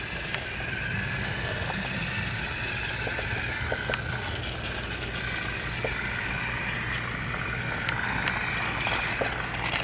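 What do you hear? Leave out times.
Small electric motor of a battery-powered TrackMaster motorized toy train whining steadily as the engine runs along plastic track, with a few light clicks.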